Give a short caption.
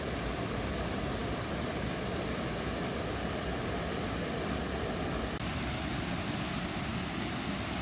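River water pouring over a breach in an earthen bank as a small waterfall: a loud, steady rush of falling water.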